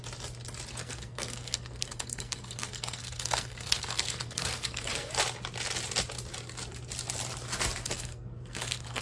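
Plastic wrapping crinkling and rustling as a rolled diamond painting canvas is handled and packed away, busiest a little after the middle, with a brief pause near the end.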